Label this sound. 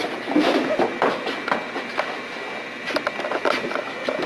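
footsteps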